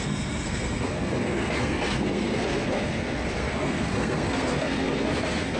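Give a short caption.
A train rolling past close by: a steady rumble of wheels on rails with irregular clicks over the rail joints.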